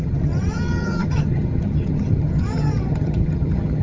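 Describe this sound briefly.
Airbus A319 cabin noise during the landing rollout: a loud, steady low rumble from the airliner braking down the runway with its spoilers raised.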